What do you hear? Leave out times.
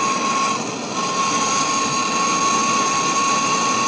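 Brazing torch flame hissing steadily with a steady high whistle, held on the copper charging-pipe joint of a refrigerator compressor while the pipe is brazed on.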